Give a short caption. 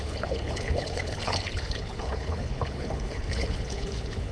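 Water splashing and lapping around a kayak as it is paddled, with a couple of splashier strokes. A low steady rumble of wind on the microphone runs underneath.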